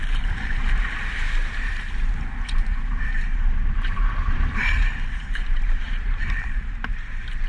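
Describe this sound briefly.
Sea kayak paddle strokes in choppy water.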